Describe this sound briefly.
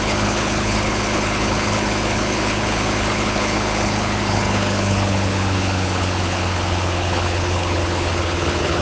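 Truck's diesel engine running fast by itself and refusing to shut off, a steady high-revving drone.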